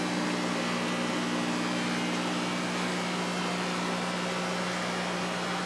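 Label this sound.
room tone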